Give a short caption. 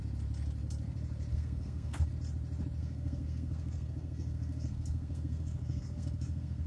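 Small vehicle's engine running steadily, heard from inside the cab as an even low rumble.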